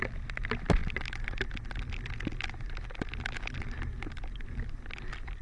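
Wind rumbling on the microphone of a camera carried by a runner in the rain, with dense crackling clicks and taps of raindrops and handling; one loud click about half a second in and a busier burst near the end.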